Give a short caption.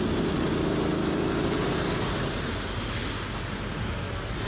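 City ambience.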